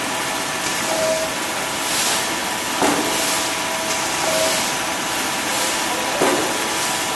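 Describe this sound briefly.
Paper-roll cutting machine running: a steady mechanical hum and whine.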